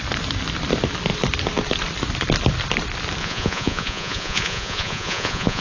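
Steady rain falling on a shallow puddle and wet leaves, with many separate drops splashing into the water at irregular moments, a few of them sharply louder.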